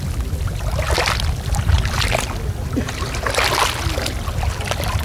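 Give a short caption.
Water splashing and dripping at the side of a small wooden fishing canoe as fishermen work with their hands in the water.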